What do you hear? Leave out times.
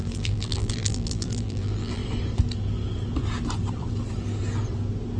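Scattered small clicks and rustling from handling a plastic action figure and its accessories.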